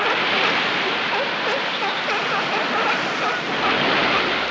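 Surf washing at a Cape fur seal rookery, with many short overlapping bleats and calls from the seals.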